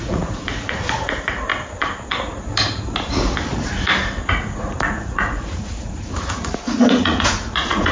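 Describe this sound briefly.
Scattered light taps and clicks from a wet baby monkey's hands and feet on a tiled wall and the rim of a plastic basin, with a few sharper knocks as it shifts its grip and jumps about.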